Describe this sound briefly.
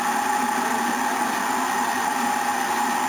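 Electric food processor motor running steadily with a constant whine, chopping a bowlful of tomatoes.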